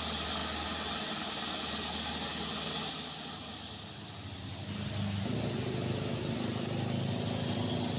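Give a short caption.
Light diesel trucks' engines labouring on a steep uphill climb.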